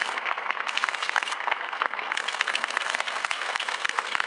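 A large crowd applauding, dense steady clapping that follows the end of a speech.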